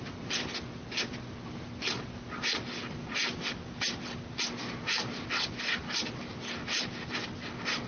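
Trading cards being slid one at a time off a fanned stack from one hand to the other, a short, soft card-on-card slide about twice a second.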